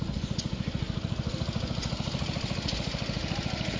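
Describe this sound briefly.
A small engine running steadily with a fast, even chug.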